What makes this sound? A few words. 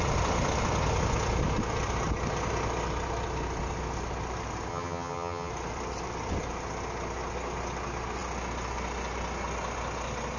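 truck engine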